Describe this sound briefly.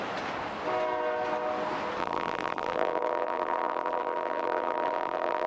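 Freight train of wood-chip and log cars rolling past with wheels clicking over rail joints.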